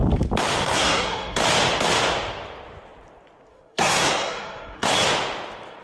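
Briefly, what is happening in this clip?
Semi-automatic rifle shots.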